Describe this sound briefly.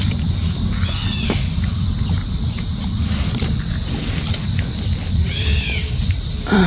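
Steady high chirring of insects.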